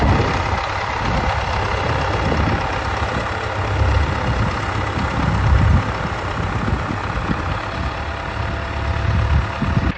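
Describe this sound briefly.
Diesel engine of a red Belarus (MTZ) wheeled tractor running steadily while it pulls a plough through the soil.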